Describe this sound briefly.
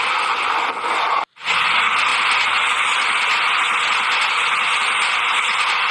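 Toy CC203 locomotive running on plastic track with its loaded wagons: a steady whirring, rattling hiss from its small motor and wheels.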